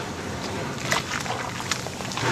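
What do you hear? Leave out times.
Splashing and dripping as whole brined ducks are hauled out of a large cauldron of hot brine, with scattered clicks and knocks from the ladle and the birds against the pot.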